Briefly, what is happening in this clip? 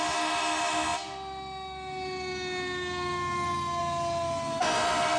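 Fire truck siren winding slowly down in pitch.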